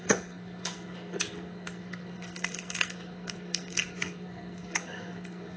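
Boiled crawfish shells cracking and crackling as they are twisted and peeled by hand, with eating sounds, in a string of short, irregular clicks over a steady low hum.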